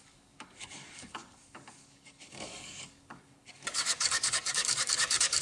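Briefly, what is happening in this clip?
Hand gouge carving the bowl of a maple spoon.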